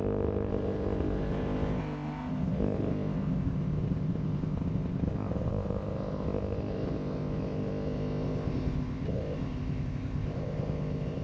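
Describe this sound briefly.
Yamaha WR250F dirt bike's single-cylinder four-stroke engine running under way on a trail, its note holding steady in stretches and rising and falling several times as the throttle opens and closes.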